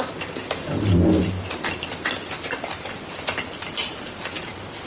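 Close-up chewing of a bread-and-goat-cheese canapé: faint wet mouth clicks and smacks, with a brief low hum about a second in and a sharper click near the end.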